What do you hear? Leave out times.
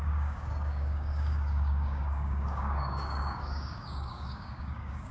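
Small birds chirping now and then over a steady low rumble.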